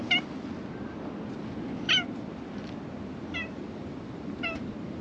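Black cat meowing four times, each meow short, the second one the loudest.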